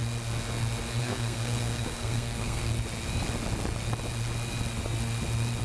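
Electric motors and 15-inch propellers of a 3DR Y6 coaxial multirotor running steadily in flight, heard from the camera it carries: a steady low drone with a thin high whine over a constant hiss.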